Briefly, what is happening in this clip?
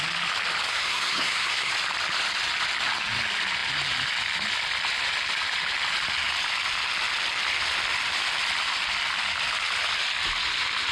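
Mojarra fish frying in hot oil: a steady sizzle.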